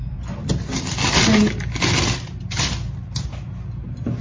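Several bursts of rustling and handling noise over about three seconds, in the middle of the stretch, as things on the table are moved about by hand.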